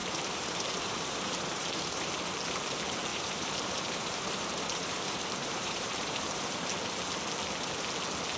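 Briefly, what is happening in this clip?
Steady rain falling: an even hiss with scattered louder drop ticks.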